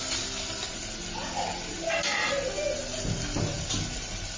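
Metal spoon clinking against a metal cooking pot over masala frying in oil, with a few sharp clinks, the loudest about two seconds in.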